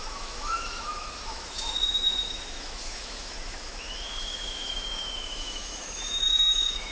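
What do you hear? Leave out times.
Several birds calling over a steady background hiss and low rumble.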